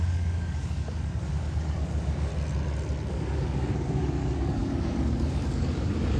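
Piston-engined vintage propeller aircraft running loud and steady, a deep engine rumble with a faint rising drone midway as the aircraft passes.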